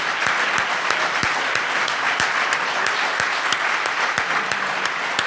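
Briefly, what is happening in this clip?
Audience applauding steadily.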